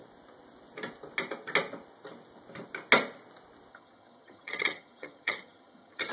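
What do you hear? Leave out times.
Kitten tussling with a plush toy on a tiled floor: irregular scuffles, scratches and clicks of claws and paws on the tile.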